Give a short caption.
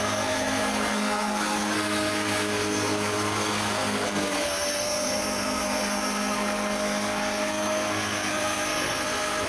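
Align T-Rex 450 electric RC helicopter in an MD500 scale body, flying: a steady whine from its electric motor and gears over the whir of the rotor blades. The whir's tone sweeps up and down again and again as the helicopter moves about.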